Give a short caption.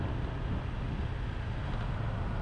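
Steady, loud rumble of riding a motorbike at road speed: wind buffeting the microphone over the running engine and tyre noise.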